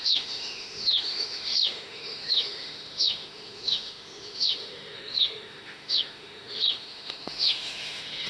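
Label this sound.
sparrow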